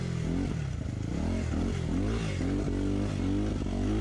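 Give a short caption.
Trail motorcycle engine running and revving, its pitch rising and falling again and again as the throttle is worked.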